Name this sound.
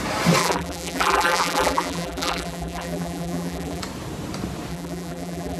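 paper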